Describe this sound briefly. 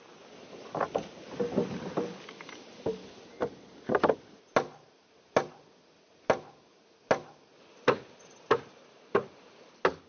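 Axe chopping into wood.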